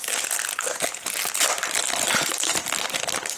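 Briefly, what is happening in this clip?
Foil wrapper of a football trading-card pack being crinkled and pulled open by hand, a continuous irregular crackling of the metallic foil.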